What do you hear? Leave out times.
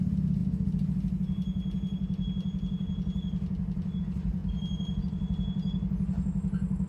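Single-deck bus's rear-mounted diesel engine heard from inside the cabin, running loud and steady, likened to a motorbike.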